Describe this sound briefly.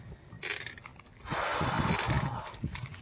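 Mountain bike rattling and clicking over rough ground: irregular sharp knocks and clatters.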